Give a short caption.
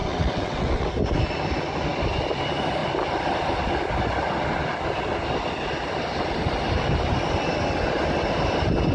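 Jet airliner engines running in the distance, a steady rushing noise with a faint high whine.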